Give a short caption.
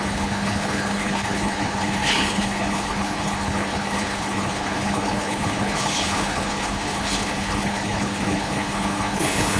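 Induction gold-melting furnace running: a steady electrical hum made of several even tones, while the metal charge in its crucible melts down.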